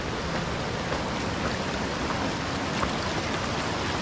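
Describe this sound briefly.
Steady rushing of a shallow mountain river flowing over stones.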